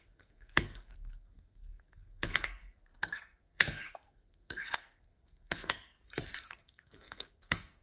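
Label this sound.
slime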